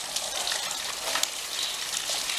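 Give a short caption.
Water from a garden hose gushing and splashing steadily onto a German Shepherd's wet coat and the tiled ground.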